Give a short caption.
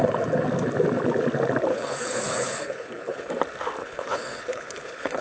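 Scuba diver breathing through a regulator underwater.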